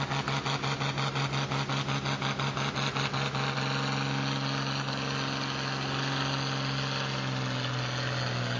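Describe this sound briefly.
Pulling tractor engines running at high, steady revs under heavy load as they drag a weight-transfer sled.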